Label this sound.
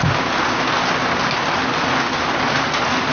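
machinery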